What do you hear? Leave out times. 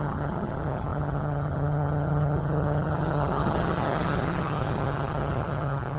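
Street traffic at a city intersection with a city transit bus driving past.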